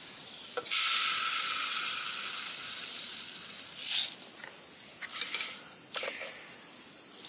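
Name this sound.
water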